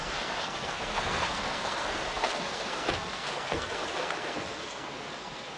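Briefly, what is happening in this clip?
Steady rush of river water moving around a tandem canoe, with occasional splashes of paddle strokes.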